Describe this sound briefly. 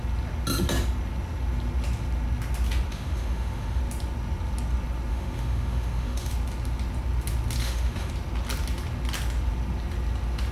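A metal spatula scraping and clinking against a wok while stirring chunks of stingray, in irregular strokes.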